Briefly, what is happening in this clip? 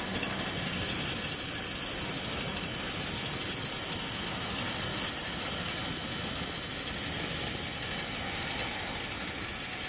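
Jet engine noise from a Boeing 747-400 freighter on final approach and landing, a steady rushing sound.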